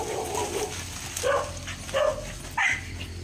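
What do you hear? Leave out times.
Hunting dogs barking while trailing a small animal's scent through brush: about six short, irregularly spaced barks.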